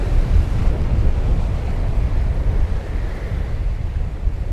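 Strong wind buffeting the microphone with a steady low rumble, over waves breaking and washing against the jetty's granite rocks.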